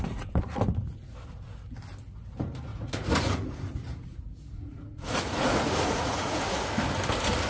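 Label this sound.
draining oil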